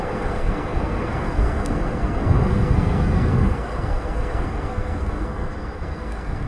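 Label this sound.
wind noise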